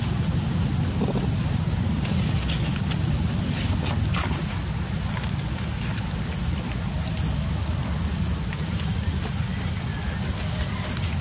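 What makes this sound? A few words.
insect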